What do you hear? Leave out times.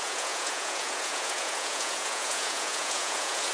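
Mild rain falling steadily on a roof: an even, dense patter of drops with no breaks or changes.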